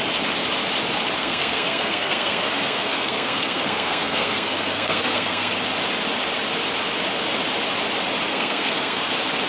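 Steady rain falling, with an occasional louder drop striking close by.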